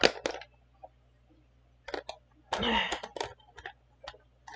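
Scattered light clicks and taps from makeup tools being handled, with the brush and eyeshadow compact knocked and set down, and a brief low murmur of voice near three seconds.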